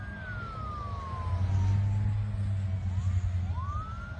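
Airport fire truck siren wailing: a high tone held, then sliding slowly down over about two seconds and rising again near the end. Underneath runs a loud, steady low engine drone.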